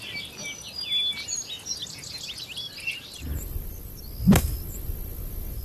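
Small birds chirping and singing over quiet outdoor ambience. About three and a half seconds in, a low rumbling background comes in, and about a second later comes a single sharp thud as a red pole is jabbed into a hole in dry dirt.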